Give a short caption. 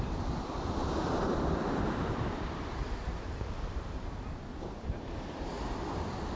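Ocean surf breaking on a sandy beach.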